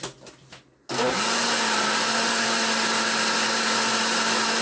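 Countertop blender starting up about a second in after a few clicks at the lid, then running steadily at full speed, blending carrot cake batter with oil and sugar until the sugar dissolves.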